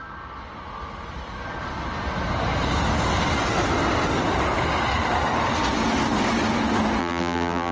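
Kintetsu Osaka Line train passing through the station at speed without stopping. The rumble of wheels on rail builds over the first few seconds, stays loud for about five seconds while the cars go by, then eases off near the end.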